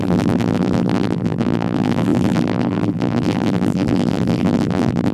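Large fireworks barrage: many shells bursting and crackling at once, blending into a continuous loud rumble.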